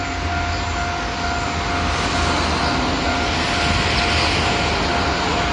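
Railway level-crossing warning bell ringing steadily in the distance, a continuous pitched ring repeating about once a second, over a steady low rumble.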